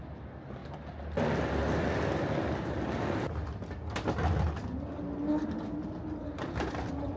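Walking into an airport jet bridge: a loud rush of air noise comes in suddenly and lasts about two seconds. Then a steady low hum sets in, with a few footstep clicks.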